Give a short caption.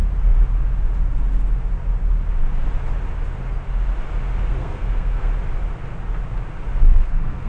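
Steady low rumble of a boat under way at sea.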